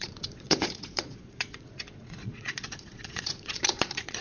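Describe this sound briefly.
Utility knife blade cutting and shaving through dry, crumbly recycled soap, making many short, irregular crunching crackles as pieces break away.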